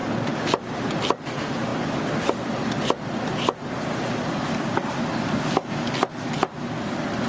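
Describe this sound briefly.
Chef's knife chopping onion and mushrooms on a plastic cutting board: irregular knocks of the blade against the board over a steady background noise.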